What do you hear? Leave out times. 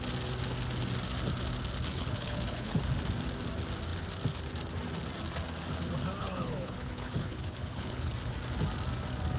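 Heavy rain on a car's roof and windscreen, heard from inside the cabin over the low steady hum of the moving car.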